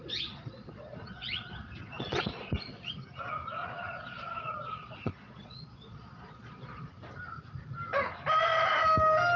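A rooster crowing once, loud and held for over a second, near the end, with a fainter, shorter call of the same kind earlier. Small birds chirp briefly near the start, and there are a few sharp knocks.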